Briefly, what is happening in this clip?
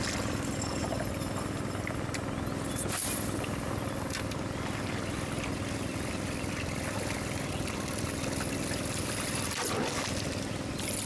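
Open-air sound from a small boat on a lake.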